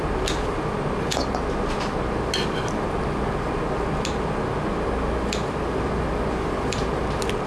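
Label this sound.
tongs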